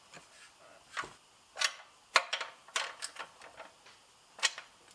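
Scattered sharp clicks and light metal knocks, about seven spread irregularly, from a hand-held socket tool working the recoil starter bolts on a Honda GX200 engine as they are tightened by hand.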